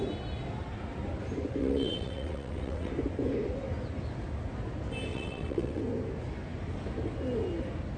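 A flock of pigeons cooing, low coos coming every second or two, with a few short high chirps mixed in.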